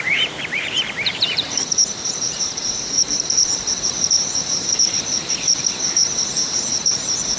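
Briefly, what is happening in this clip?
Bush ambience at dusk: birds chirping over a soft noisy background.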